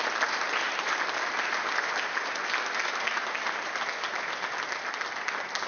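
Audience applauding: a dense, sustained round of clapping from a large crowd, thinning slightly near the end.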